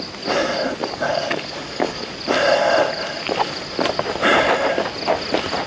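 Footsteps of a person walking on a road, irregular crunching steps, over a steady high trill of crickets.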